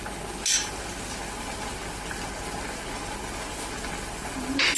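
Pot of thick pasta and potato soup simmering on the stove, a faint steady bubbling. A sharp click comes about two-thirds of a second in, and a brief louder noise near the end.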